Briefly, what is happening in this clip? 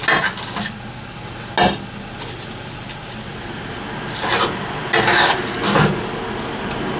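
Metal serving spoon clinking and scraping against a cooking pan as mashed kale and potato is scooped out onto a plate.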